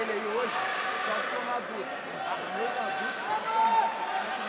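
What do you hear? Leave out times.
Many overlapping voices in a large, echoing sports hall, a crowd chattering with no single speaker standing out, and a few short sharp knocks scattered through it.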